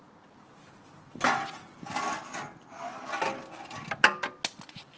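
The old exhaust pipe and muffler of a Can-Am Outlander 800 Max ATV scraping and clanking against the frame as it is pulled out, with short metallic ringing. The noise starts about a second in and ends in a few sharp clanks, the loudest near the end.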